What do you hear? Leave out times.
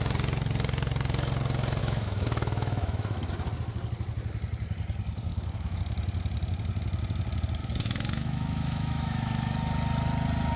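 Wheel Horse garden tractor engine running steadily as the tractor drives through mud.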